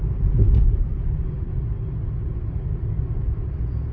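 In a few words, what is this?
car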